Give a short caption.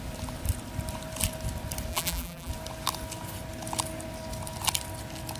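Galápagos giant tortoises biting and chewing cactus pads: irregular crunching clicks, some louder than others, over a faint steady tone.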